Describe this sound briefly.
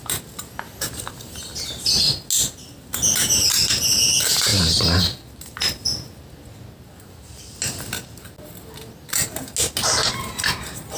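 Thin aluminium drink-can metal clicking and crinkling under the fingers as a tissue wick is worked into a hole in it.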